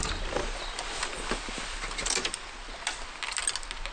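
Scattered light clicks and taps at irregular intervals, over a low steady rumble.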